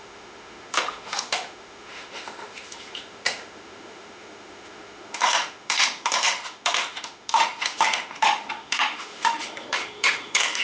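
Steel spoon and ladle clinking and scraping against a stainless steel mixer-grinder jar and a mesh strainer as spinach purée is scraped out and strained. A few light clinks come first, then from about halfway a quick run of metal scrapes and knocks, several a second.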